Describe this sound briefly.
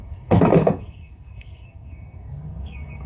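Metal parts and tools being handled on a tractor transmission case while a pinion seal is readied.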